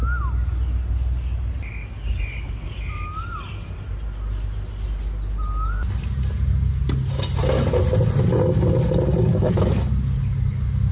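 A bird gives a short rising-then-falling call about every three seconds, with fainter chirps, over a low steady rumble. From about six and a half seconds in, a metal garden rake scrapes through burnt straw ash in a concrete-block pit, with louder bursts of scraping.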